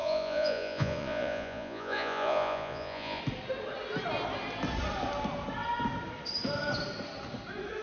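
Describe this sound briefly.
A basketball being dribbled and bounced on the court during play, giving repeated knocks that echo in a large sports hall, mixed with players' shouted voices.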